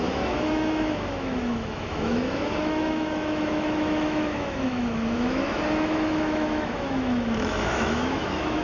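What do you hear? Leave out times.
Diesel engines of large John Deere farm tractors running as they drive past in a procession.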